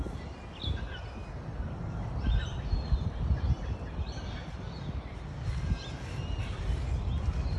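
Wild birds giving several short, high chirps at irregular intervals, over a steady low rumble.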